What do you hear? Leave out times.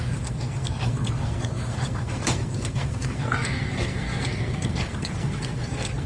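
Clocks ticking quietly over a steady low room hum.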